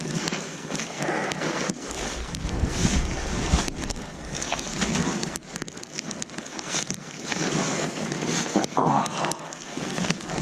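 Snowboard riding through deep powder snow: a rough, uneven swishing hiss of snow spraying against the board and rider, with gusts of wind rumbling on the microphone.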